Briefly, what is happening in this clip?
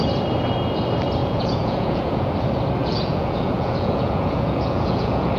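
Steady low outdoor background rumble with faint light ticks scattered above it.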